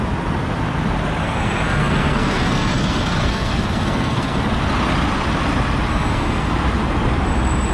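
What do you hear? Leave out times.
Steady road traffic on a city street, with the tyre and engine noise of passing vehicles.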